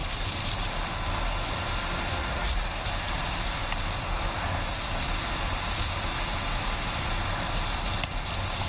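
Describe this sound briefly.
Aprilia RS with a Minarelli AM6 two-stroke engine fitted with an 86 cc aluminium top end, ridden at speed.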